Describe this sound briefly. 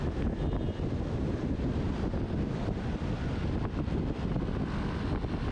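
Steady wind rush on the microphone of an Aprilia SR150 scooter riding along at speed, with the scooter's engine and road noise mixed in underneath.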